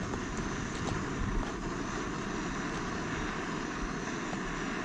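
Gas canister camping stove burner running with a steady hiss.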